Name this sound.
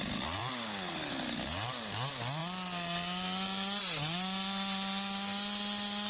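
chainsaw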